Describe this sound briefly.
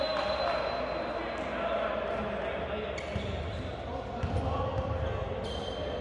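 Basketball bouncing several times on a hardwood gym floor, with indistinct voices echoing in a large hall.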